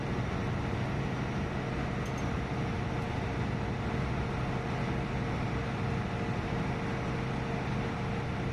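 Steady, unchanging drone of a ship's engine-room machinery, a constant hum over a low rumble.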